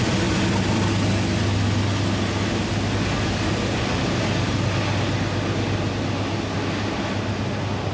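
R62A subway train running on the steel elevated track and bridge as it pulls away: a steady rumble of wheels on rail with a strong low hum, easing off slightly.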